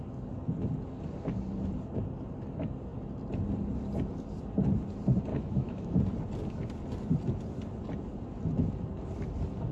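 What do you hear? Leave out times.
Cabin noise of a 2007 Suzuki Escudo on all-terrain tyres crawling along a rough, wet 4WD track: a steady low rumble from the engine and tyres, broken by frequent knocks and thumps as the body and suspension jolt over ruts and stones.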